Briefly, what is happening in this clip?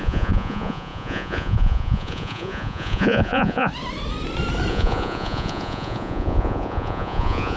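Large electric RC monster truck's brushless motor whining.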